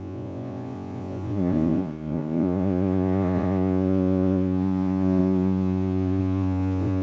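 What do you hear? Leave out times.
Hyundai Genesis Coupe 2.0T's turbocharged four-cylinder engine running on a chassis dyno, held at steady revs well above idle.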